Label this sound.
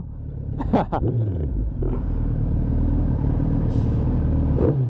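motorcycle engine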